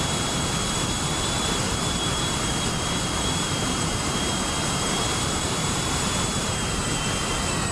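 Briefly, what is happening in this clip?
A model airplane's motor gives a high whine over heavy wind rush on the airframe, heard through a camera mounted on board in flight. The whine climbs a little early on, holds steady.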